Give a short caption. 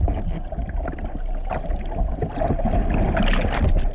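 Whitewater rushing and bubbling around a submerged GoPro camera, heard from underwater as a churning rumble with many sharp knocks and splashes.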